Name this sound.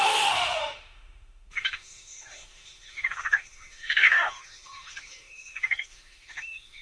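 livestock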